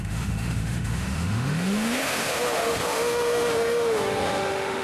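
SUV's V8 engine revving up hard and held at high revs during a burnout, with a hiss of spinning tyres over it. The revs ease down slightly about four seconds in.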